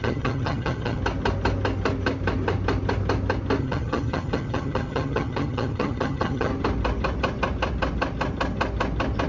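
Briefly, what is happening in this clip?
Zoomlion ZE335E excavator's hydraulic breaker hammering rock.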